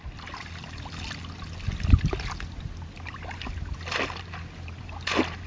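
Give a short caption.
Hands sloshing and splashing in shallow muddy water while a woven bamboo fish trap is worked into place.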